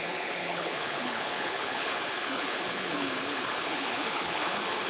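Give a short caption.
Handheld hair dryer blowing steadily on a toy poodle's coat, its motor giving a faint steady whine under the rush of air.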